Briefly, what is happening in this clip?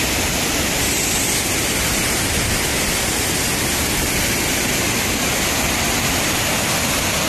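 Waterfall: a tall cascade of water falling down a rock face, a steady, even rush of water.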